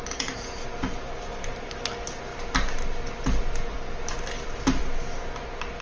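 Scattered computer mouse and keyboard clicks picked up by a desk microphone, irregularly spaced, over a steady low electrical hum. All sound cuts off abruptly near the end, as when a microphone gate closes.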